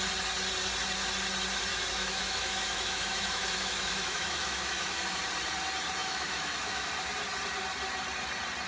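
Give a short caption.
2008 Dodge Ram 1500's drivetrain running in gear at road speed with the rear wheels off the ground: the driveshaft and rear differential turning, with the Hemi V8 running beneath, a steady noise carrying several held tones that drift slowly up and down in pitch. The owner takes it for a developing rear-differential noise that a fluid change has not cured.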